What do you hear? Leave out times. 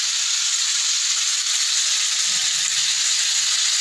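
Marinated chicken pieces frying in oil in a nonstick kadhai, a loud, steady sizzling hiss.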